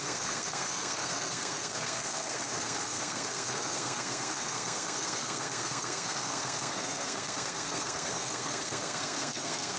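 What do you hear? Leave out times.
Heavy rain falling steadily onto a flooded road and its standing water.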